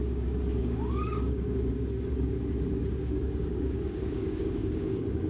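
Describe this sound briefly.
Steady, loud low rumbling drone of a horror-film soundtrack.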